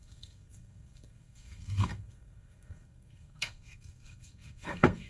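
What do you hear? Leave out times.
A knife slicing through raw ribeye on a plastic cutting board: short, uneven cutting and scraping strokes with a few sharp knocks of the blade or meat on the board.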